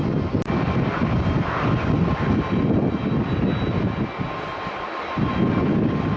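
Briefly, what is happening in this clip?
Jet airliner engines running loud on the runway: a deep, uneven rumble with a thin steady whine over it, mixed with wind buffeting the microphone.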